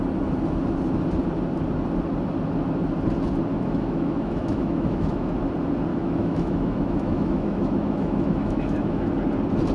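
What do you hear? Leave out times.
Steady road and engine noise of a car driving at speed, heard from inside the cabin, with a few faint clicks.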